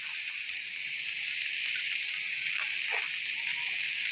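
Steady sizzle of shredded chicken frying in a wok, with two light clicks about three seconds in.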